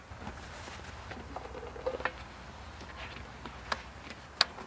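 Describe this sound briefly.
Scattered light clicks and knocks from a gloved hand working the switches and levers on a Wood-Mizer LX150 sawmill's control panel.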